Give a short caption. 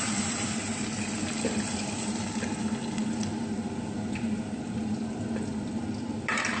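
Metal spoon stirring and scraping sauce and onions in a hot pan, with steady sizzling and scattered clinks of the utensil against the pan.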